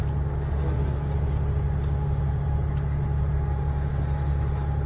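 Scania V8 diesel truck engine running steadily at cruising speed, heard from inside the cab as an even, deep drone with a faint steady whine above it.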